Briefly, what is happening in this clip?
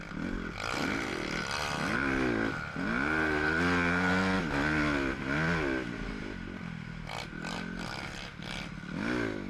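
Dirt bike engine revving up and down under hard riding, its pitch rising and falling again and again with throttle and gear changes, heard up close from the bike itself.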